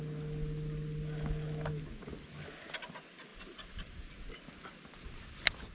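Steady hum of a boat's electric trolling motor that cuts off about one and a half seconds in. A few sharp clicks follow near the end.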